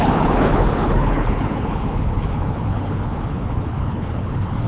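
Road traffic going by on a multi-lane road: the rush of a passing car, loudest in the first second and fading away.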